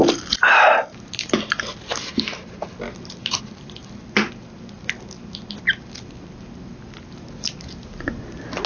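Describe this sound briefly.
Dark soda poured from a plastic bottle into a glass mug, fizzing.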